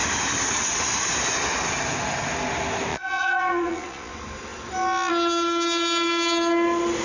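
Indian Railways electric train passing at speed with a steady rumble. After an abrupt cut, an approaching WAP-7 electric locomotive sounds its horn: a short blast, then a longer, louder blast of about two seconds.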